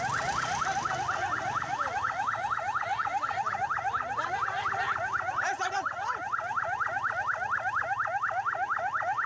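Ambulance siren on a fast yelp: a rapid, unbroken string of rising sweeps, about six or seven a second.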